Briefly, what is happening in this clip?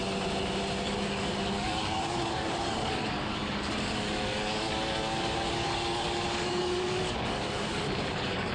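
Yamaha Banshee's twin-cylinder two-stroke engine running under way across rough ground.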